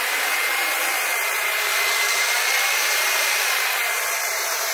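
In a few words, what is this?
hedge trimmer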